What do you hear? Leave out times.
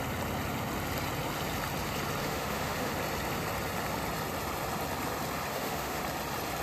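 Creek water rushing and splashing over a low rock weir.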